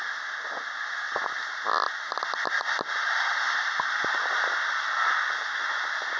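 Steady, distant rushing noise of an Airbus A330-202 airliner's jet engines during its landing rollout. A quick run of about eight sharp clicks comes about two to three seconds in.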